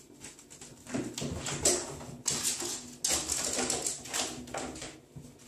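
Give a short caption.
Several cats scrambling after a laser dot on a hard wooden floor, their paws and claws skittering and knocking in quick irregular bursts.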